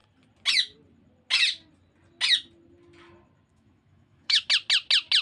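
Young Indian ringneck parakeet calling while being hand-fed from a syringe, the food-begging calls of a chick: three loud calls about a second apart, then a quick run of about seven short calls, roughly five a second, near the end.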